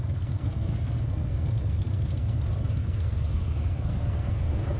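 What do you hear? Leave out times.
Motorcycle riding on the road: a loud, steady rumble of engine and wind on the microphone, heaviest in the low end.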